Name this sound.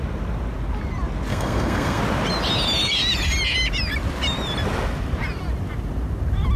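gull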